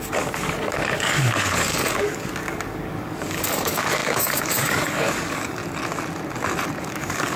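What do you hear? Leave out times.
Plastic bag crinkling in irregular bursts as a hand rummages inside it and scoops out dry grains.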